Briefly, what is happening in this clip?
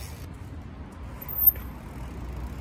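Mountain bike ridden in trials practice.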